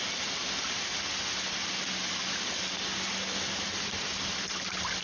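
Soft, steady trickling and lapping of shallow lake water at the bank, with a faint low hum through the middle and a few small clicks near the end.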